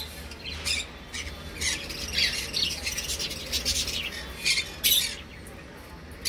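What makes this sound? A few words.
conure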